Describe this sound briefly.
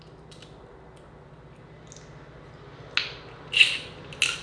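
Close-up eating sounds of Dungeness crab: a series of sharp snaps and wet sucking smacks as meat is cracked and sucked from the shell pieces.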